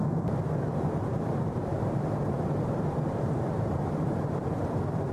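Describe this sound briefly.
Boeing 777-300 airliner cabin noise in cruise: a steady, even low roar of the jet engines and airflow heard from inside the cabin.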